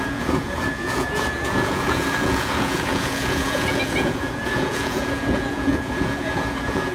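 Build-A-Bear stuffing machine running steadily under its foot pedal, its blower rushing fluff up the tube into a teddy bear held on the nozzle, with a steady high whine over the rushing air.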